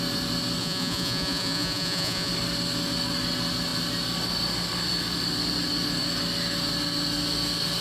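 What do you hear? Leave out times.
Steady mechanical hum of reef aquarium equipment such as pumps, with several constant tones.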